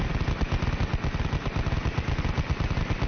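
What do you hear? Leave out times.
Machine gun firing full-auto without a pause, a fast unbroken stream of shots.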